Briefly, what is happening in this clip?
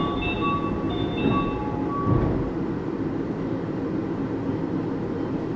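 Interior running noise of a Series 10 (Type-X) monorail car, a rubber-tyred straddle-beam train with Hitachi IGBT-VVVF traction, rumbling steadily on the move.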